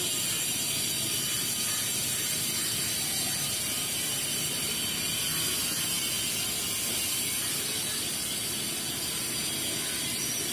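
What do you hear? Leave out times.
Outdoor ambience: a steady high hiss.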